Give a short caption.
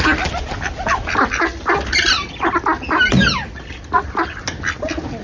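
Mixed flock of domestic fowl calling: chickens clucking and ducks calling in short, scattered calls.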